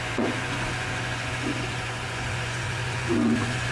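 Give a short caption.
Excavator engine running steadily, with several sharp metal clanks.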